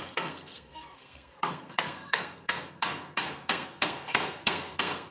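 Hammer striking the metal frame of a wire-mesh door: a few lighter, uneven taps, then a steady run of sharp metallic blows, about three a second.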